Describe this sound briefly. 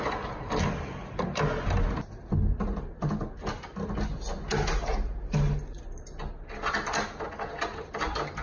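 Irregular clicks, knocks and rustling as a door is opened and handled.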